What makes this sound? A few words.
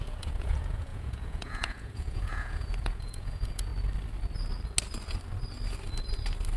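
crow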